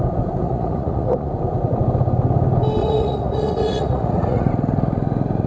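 Single-cylinder Bajaj Pulsar 135 LS motorcycle engine running while riding at low speed, with a vehicle horn beeping twice about two and a half seconds in.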